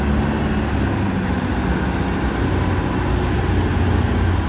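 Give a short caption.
Northern Class 156 diesel multiple unit running at the station.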